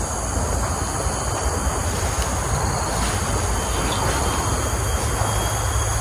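Steady insect chorus: several thin, high, continuous tones over a soft hiss, with a faint low rumble underneath.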